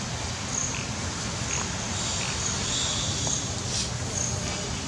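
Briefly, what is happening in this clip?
Outdoor ambience dominated by a steady low rumble of road traffic.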